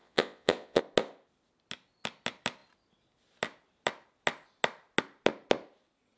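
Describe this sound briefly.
Fast rubbing strokes on the leather sole and heel of a handmade shoe.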